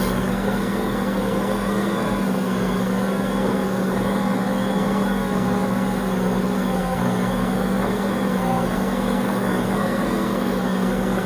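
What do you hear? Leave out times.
Ankarsrum stand mixer running steadily, its motor turning the stainless bowl while the roller arm kneads whole-wheat bread dough: an even, unchanging hum.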